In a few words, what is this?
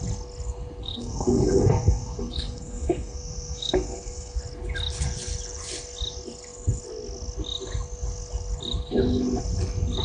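insects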